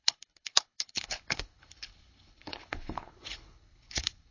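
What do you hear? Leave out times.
King crab shell and meat handled close to the microphone. Scattered sharp cracks and clicks come as meat is pulled from the crab's body.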